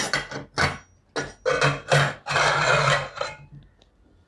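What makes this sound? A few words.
pressure cooker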